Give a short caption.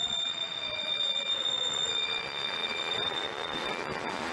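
JR West electric multiple-unit train passing through a station at speed. A steady high-pitched ring and a few tones sliding down in pitch are heard as it approaches.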